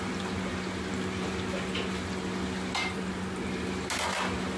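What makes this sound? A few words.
pots and pans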